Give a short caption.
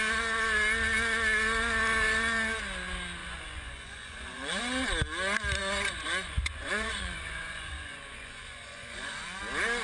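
A 65cc two-stroke motocross bike's engine, heard from the rider's helmet, revving up and down again and again as the throttle is opened and closed.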